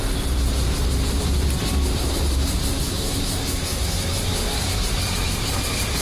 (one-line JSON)
{"title": "KaiNan High School of Commerce and Industry - soundwalk", "date": "2013-07-20 18:37:00", "description": "walking in the street, Zoom H4n+ Soundman OKM II", "latitude": "25.04", "longitude": "121.52", "altitude": "13", "timezone": "Asia/Taipei"}